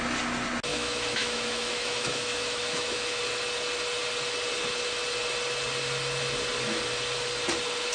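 Steady whirring noise of the running off-grid inverter and power-room equipment, with a steady electrical whine that joins about half a second in. A few light clicks come from handling the cables at the breaker.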